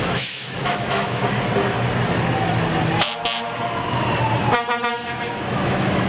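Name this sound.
fire truck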